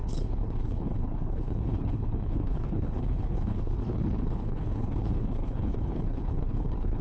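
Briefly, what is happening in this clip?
Harley-Davidson Sport Glide's V-twin cruising at a steady highway speed, its engine note buried in a constant rush of wind and road noise on the handlebar camera's microphone.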